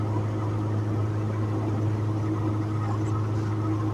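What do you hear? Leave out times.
Honda K24A2 2.4-litre inline-four engine in a Civic EK hatchback, running with a steady drone at constant revs, heard from inside the cabin.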